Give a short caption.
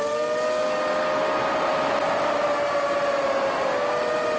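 Motor and propeller whine of a radio-controlled aircraft, heard through its onboard camera: a steady whine whose pitch dips and recovers several times as the throttle changes, over a constant rush of air.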